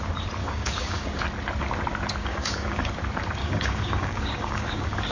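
A pan of lẩu mắm (fermented-fish hotpot broth) bubbling over a fire, with a few scattered light clinks of a metal ladle and chopsticks against the pan and bowls.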